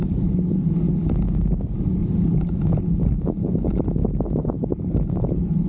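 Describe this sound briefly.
Wind buffeting the microphone of a camera on a moving bicycle, with a steady low drone and scattered knocks and rattles from the bike rolling over the path.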